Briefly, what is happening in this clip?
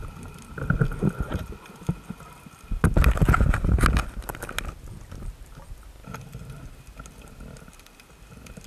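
Underwater camera housing picking up muffled rushes of water and knocks as it is moved about, in several loud bursts over a faint steady whine.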